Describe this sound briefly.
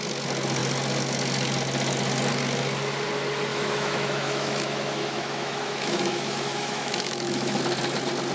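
Boxer 526DX mini skid steer's engine running steadily under load, powering a Bradco SG15 hydraulic stump grinder as it grinds a wood stump, with grinding noise over the engine note.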